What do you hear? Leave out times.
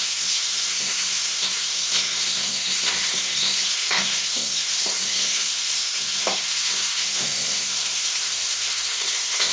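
Beef sizzling as it is stir-fried in a wok, with a steady hiss, while a metal wok ladle scrapes and clicks against the pan now and then.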